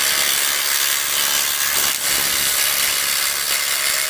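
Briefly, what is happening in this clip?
Scroll saw running.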